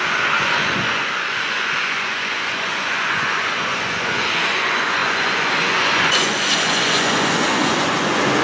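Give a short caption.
McDonnell Douglas MD-80's Pratt & Whitney JT8D jet engines running on approach and landing.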